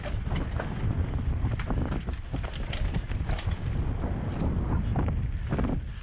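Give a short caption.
Wind buffeting a helmet-mounted camera's microphone on a fast mountain-bike descent, over a steady low rumble. Frequent clicks and knocks come from the bike rattling over the rough dirt trail.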